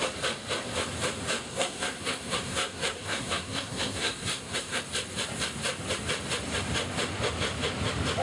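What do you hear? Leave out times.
LNER A4 Pacific steam locomotive pulling away with a passenger train.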